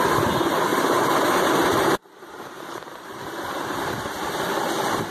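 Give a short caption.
Steady engine-like running noise.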